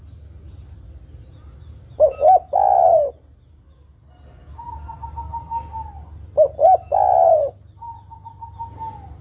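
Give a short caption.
Spotted dove cooing.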